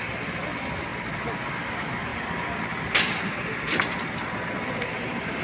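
Steady background din of a construction site at work, with a sharp clank of metal a little over two and a half seconds in and a short cluster of clinks about a second later.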